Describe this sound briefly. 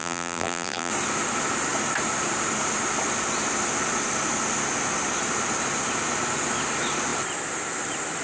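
Steady high-pitched chorus of summer evening insects, with a few sharp clicks.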